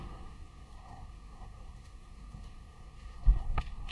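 A few quiet computer mouse clicks, with a low thump about three and a half seconds in, followed by two sharper clicks.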